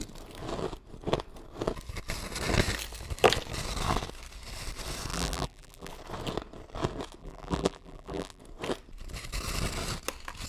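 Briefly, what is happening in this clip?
Close-up crunching and chewing of crushed ice.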